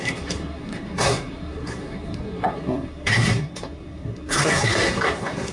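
Clatter of the plastic evaporator cover being pulled out of a refrigerator's freezer compartment: a sharp knock about a second in, then louder rattling knocks around three and five seconds in. Underneath, a steady hum from the refrigerator's compressor and condenser fan running.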